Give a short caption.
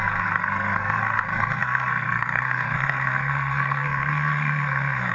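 Dirt bike engine running under way on a dirt trail, its pitch climbing and dropping again and again as the rider works the throttle and shifts, over a steady hiss.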